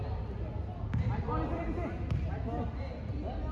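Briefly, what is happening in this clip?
A basketball bouncing hard on an indoor court, about four sharp separate bounces.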